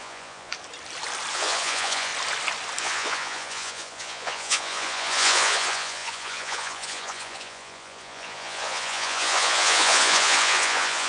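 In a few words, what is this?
river water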